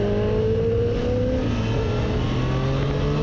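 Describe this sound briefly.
Triumph Street Triple 765 RS's inline three-cylinder engine under way, rising in pitch several times as it accelerates through the revs, with steadier cruising stretches between. Wind rush runs underneath.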